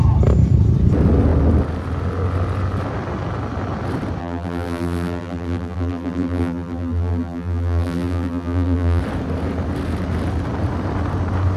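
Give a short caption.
Motorcycle engines running and revving, several bikes at once, with repeated revs rising and falling in pitch.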